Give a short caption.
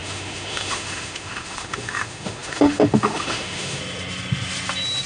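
Wooden frame parts rubbing, scraping and knocking as they are handled.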